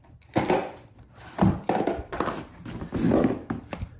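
Cardboard packing pieces and a black plastic Packout mounting plate being handled and lifted out of their box: a string of rustles, scrapes and knocks.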